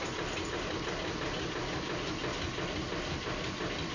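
A fork quickly and repeatedly stabbing potatoes in the oven, a steady stream of quick clicks and taps. The potatoes are being pierced so they don't burst while baking.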